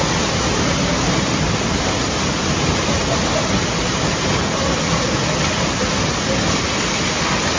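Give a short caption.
Waterfall pouring into a rock pool: a steady, loud rush of falling water.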